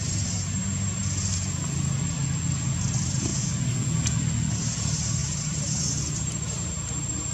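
A steady low hum, like a motor running in the background, under a thin high whine and patches of high hiss that come and go, with one sharp click about four seconds in.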